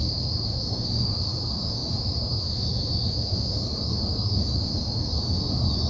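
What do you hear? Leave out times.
Industrial production noise: a steady low-pitched rumble with a constant high hiss above it, unchanging throughout.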